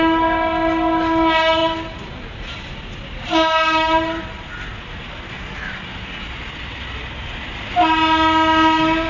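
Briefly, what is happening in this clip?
Horn of a WAP-7 electric locomotive sounding as it approaches slowly.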